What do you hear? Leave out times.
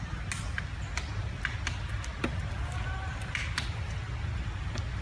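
Outdoor ambience.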